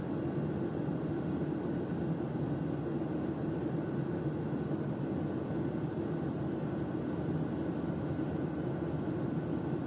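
Steady engine and airflow noise heard inside a jet airliner's cabin in flight, heaviest in the low range, with a faint steady high whine above it.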